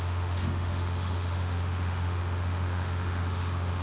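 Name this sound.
crane engine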